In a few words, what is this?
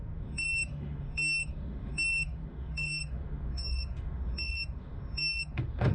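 drone beeper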